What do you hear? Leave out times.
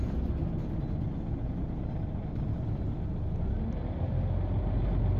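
Scania OmniCity bus with a 9-litre five-cylinder engine, heard from inside the passenger saloon while driving. The engine pitch rises and falls through the gears.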